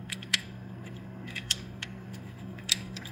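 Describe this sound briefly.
Scattered light metallic clicks and ticks of a small fitting and copper washer being handled against a T56 transmission's hydraulic clutch slave cylinder, over a steady low hum.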